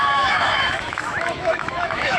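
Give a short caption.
Several high-pitched voices shouting and cheering excitedly at once, celebrating a goal.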